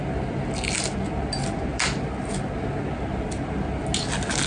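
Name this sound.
mug handling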